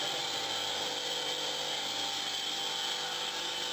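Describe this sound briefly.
Foam profiling press machine running steadily, its studded roller turning: a constant, even machine noise with a few steady tones and no changes.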